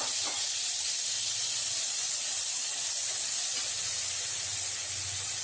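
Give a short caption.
Spice paste (onion, garlic-ginger paste and ground spices) frying in hot oil with fenugreek seeds in a kadhai: a steady sizzling hiss that slowly dies down.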